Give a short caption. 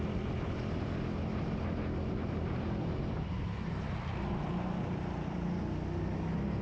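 Go-kart engine running steadily at speed, heard from an onboard camera with a constant noisy rush.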